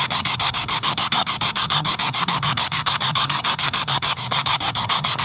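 P-SB7 Spirit Box radio sweeping the FM band: a steady hiss of static chopped into rapid, even pulses, about ten a second, as the receiver jumps from station to station.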